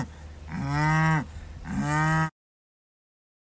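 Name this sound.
cattle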